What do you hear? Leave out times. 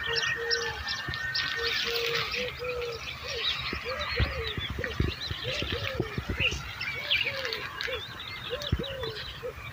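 Several birds chirping and calling: many short high chirps and trills.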